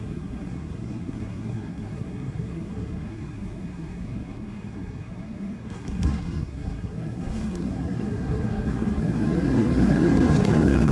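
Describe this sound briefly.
Cabin noise in a Boeing 737-800 landing.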